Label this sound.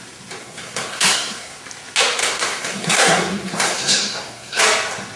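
knocking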